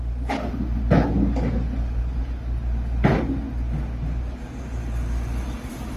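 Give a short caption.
Tata Hitachi excavator's diesel engine running steadily while it breaks into a reinforced-concrete building frame. Several sharp cracks and clanks of concrete and steel come through, about six in all.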